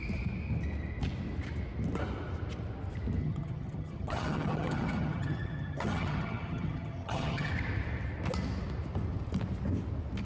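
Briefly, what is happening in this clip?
Badminton rally: a series of sharp racket strikes on the shuttlecock, about a dozen.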